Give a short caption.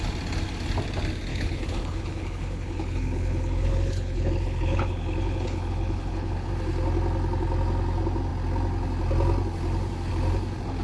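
Diesel engine of a JCB 3DX backhoe loader running steadily under load as it digs and loads soil into a tractor trolley.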